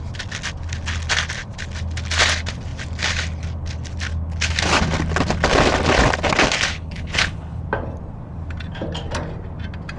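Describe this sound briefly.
Packing material being handled and crumpled: irregular crinkling and rustling.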